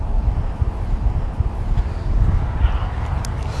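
Wind buffeting an outdoor action-camera microphone: an uneven low rumble that flutters throughout.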